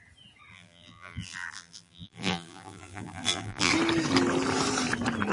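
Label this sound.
water pouring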